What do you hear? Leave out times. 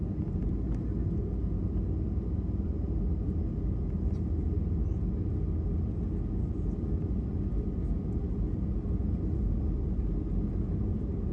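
Steady, loud low rumble of an Airbus A320 heard inside the cabin as the airliner rolls along the ground toward takeoff, with a faint steady whine above it.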